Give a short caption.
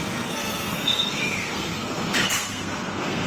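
Newborn piglet squealing while its teeth are ground down with a corded electric tooth grinder, the grinder's motor whirring underneath.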